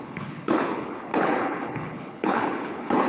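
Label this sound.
tennis ball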